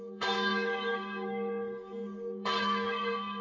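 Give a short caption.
A single church bell swung by its electric motor drive.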